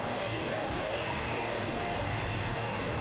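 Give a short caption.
Double-stack intermodal container freight cars rolling past close by: a steady, loud rumble and clatter of steel wheels on rail, with a thin high squeal of wheels running through it.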